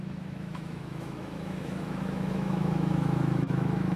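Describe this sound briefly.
A motor vehicle's engine going past.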